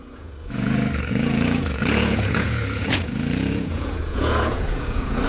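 Yamaha Ténéré 700's parallel-twin engine being ridden, its revs rising and falling again and again. It comes in loud under a second in.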